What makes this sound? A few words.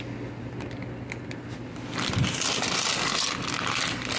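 candy bag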